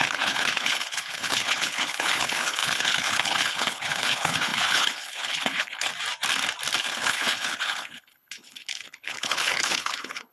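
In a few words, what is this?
boiling broth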